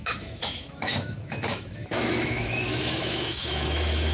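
A few sharp knocks and clicks from a glass pane, an aluminium window frame and a rubber glazing strip being handled. About two seconds in, a loud steady noise starts suddenly, and a low hum joins it near the end.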